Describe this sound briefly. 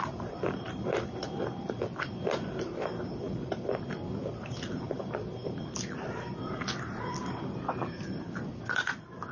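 Bites and chewing on a slate bar, the baked clay of slate pencils: sharp crunching cracks as pieces snap off between the teeth.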